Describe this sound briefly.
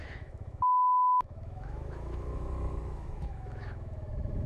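Suzuki Van Van 125's single-cylinder four-stroke engine revving up and down under load as the bike is worked through deep ruts, with a few sharp knocks.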